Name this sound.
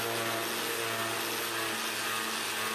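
angle grinder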